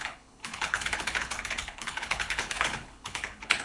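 Fast typing on a computer keyboard: a rapid run of key clicks, with a short pause about half a second in.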